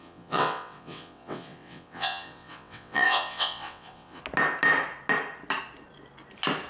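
Metal spoon clinking and scraping against a glass mixing bowl while tossing broccoli, then knocking on the bowl's rim and the glass storage container as the salad is spooned in. There are about a dozen irregular sharp clinks, some with a brief glassy ring.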